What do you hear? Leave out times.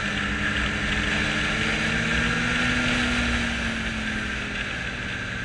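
Snowmobile engine running under way, its pitch drifting up and down with the throttle.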